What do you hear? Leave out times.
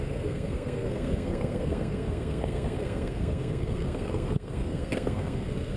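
A road vehicle driving steadily, its engine and tyre noise a continuous low rumble.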